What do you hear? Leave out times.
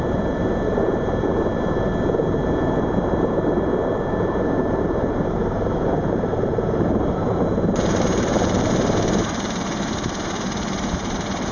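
Eurocopter EC130 Ecostar helicopter's turbine and main rotor running, heard loud from inside the cabin as it comes in low over the airfield.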